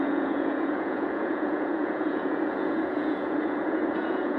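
Steady road and engine noise of a vehicle cruising at expressway speed, heard from inside the cabin.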